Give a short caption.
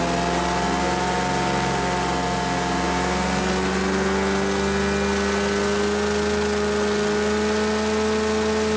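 Rotax 582UL liquid-cooled two-cylinder two-stroke engine running with its propeller turning.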